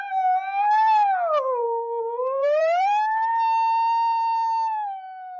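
A man's voice holding one long drawn-out "byyye" without a break, its pitch sliding slowly up and down like a siren and staying high and steady for a second or so past the middle.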